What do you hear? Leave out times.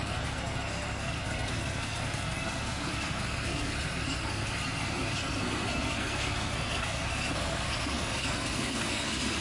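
Small narrow-gauge steam locomotive hissing steam over a steady low rumble.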